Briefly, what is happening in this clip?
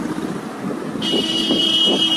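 City road traffic running.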